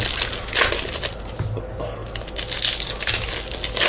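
Foil wrapper of a 2016 Panini Donruss soccer card pack crinkling and tearing as it is pulled open by hand, with a sharper crackle about a second in.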